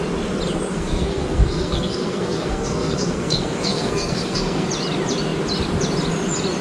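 Steady buzzing hum of a honeybee colony in an opened hive, with a comb frame covered in bees lifted out of the box.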